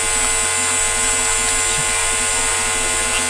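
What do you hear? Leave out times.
Steady electrical hum with a buzz of many overtones, level throughout. Now and then there are faint distant voices and a few light clicks.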